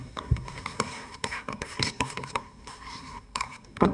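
Metal spoon clinking and scraping against a ceramic mug while stirring runny slime: irregular light clicks, the sharpest about four seconds in.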